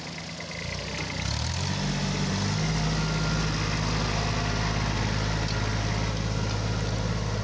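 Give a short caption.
Kubota Aste A-195 compact tractor's diesel engine running under load while pulling a two-furrow plough through the soil.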